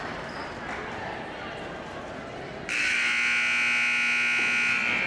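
Gymnasium scoreboard horn sounding one steady, loud buzz lasting about two seconds, starting about two and a half seconds in, over the hubbub of a crowd in a gym. It signals the end of a timeout as the players leave their huddles.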